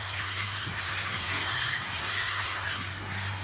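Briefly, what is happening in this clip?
Large flock of parrots screeching and squawking together in a dense, unbroken chorus of overlapping calls. A steady low hum runs underneath.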